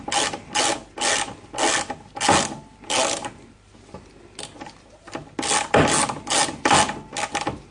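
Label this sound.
ratchet wrench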